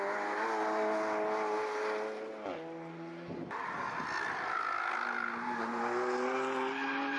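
Car engines on a race circuit: a hatchback's engine pulls hard through a corner, its pitch climbing, then drops off about two and a half seconds in. After a break, a second car's engine note rises steadily as it accelerates out of the bend.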